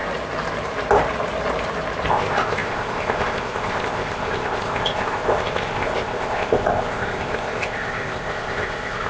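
A pot of water leaves and meat bubbling steadily at the boil. There is one sharp knock about a second in and a few lighter knocks later, as the lid comes off and shredded eru leaves go in.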